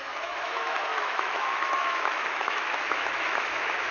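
Large audience applauding steadily, a dense even patter of many hands clapping.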